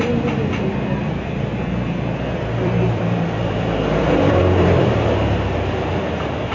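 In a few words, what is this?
scissors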